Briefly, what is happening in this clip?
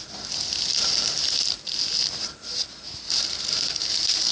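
Clear plastic bag crinkling faintly and irregularly under a fingertip, with a few small sharp clicks.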